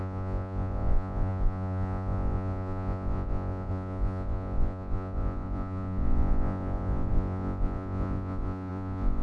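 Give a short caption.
Motorcycle engine running steadily while riding.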